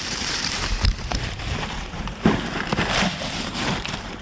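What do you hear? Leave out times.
Rummaging through plastic trash bags: steady crinkling and rustling of plastic.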